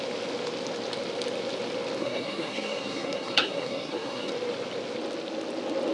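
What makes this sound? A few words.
frying food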